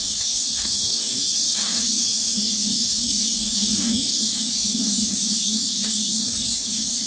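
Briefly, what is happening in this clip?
Steady high-pitched hiss of an insect chorus, with scattered faint clicks.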